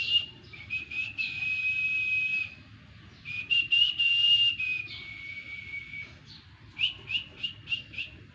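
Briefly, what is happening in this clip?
A person whistling to a pet budgerigar to coax it to whistle back: four long, steady whistled notes.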